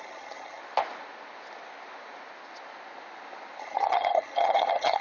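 Blue plastic dog bowl knocked about by two Cairn terrier puppies: one sharp knock about a second in, then a rapid run of loud knocks and clatters near the end.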